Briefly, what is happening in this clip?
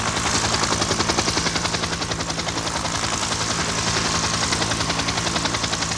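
Helicopter in flight: the rotor blades beat in a rapid, steady pulse over the steady hum of the engine.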